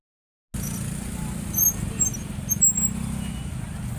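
Busy outdoor market walkway: a motorcycle engine running at low speed under general crowd chatter, a steady low hum with a few short, high, sharp sounds near the middle. The sound cuts out for about half a second near the start.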